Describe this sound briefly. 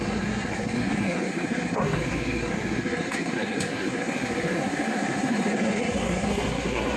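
Caterpillar M314F wheeled excavator's diesel engine running steadily, with a few short light knocks and clinks over it.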